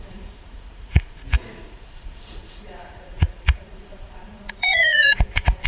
16.02.2009 14:00 billiges mcdonalds werbegeschenk / cheap mcdonalds giveaway
Berlin, Deutschland, February 2009